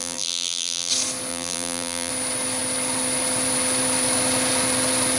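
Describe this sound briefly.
Chinese mini lathe running with a steady hum and whine while a carbide-insert tool turns a brass bar.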